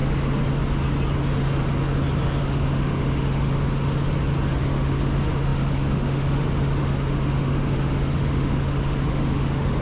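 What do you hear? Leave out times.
Helicopter running, a steady loud drone with a strong constant low hum and no change in pitch or level.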